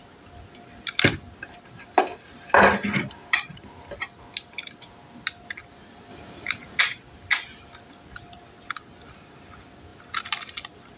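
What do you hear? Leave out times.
Plastic toy train engine being taken apart with a small screwdriver: scattered clicks and clacks of plastic parts and tiny screws set down on a table.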